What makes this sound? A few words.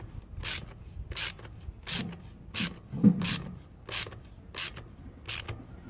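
ratchet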